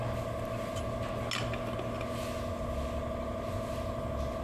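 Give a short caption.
A metal hand tool working at a car wheel gives a handful of sharp, scattered metallic clinks. Under them runs a steady hum made of a few fixed tones.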